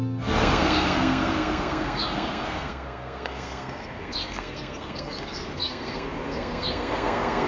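Outdoor ambience: a steady low rumble of background noise, with small birds chirping briefly about eight times.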